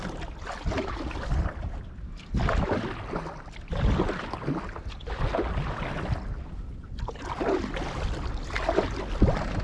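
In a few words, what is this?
canoe paddle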